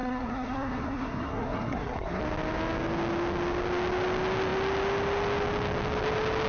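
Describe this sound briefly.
Suzuki GSX-R1000 inline-four racing engine running hard under heavy wind rush.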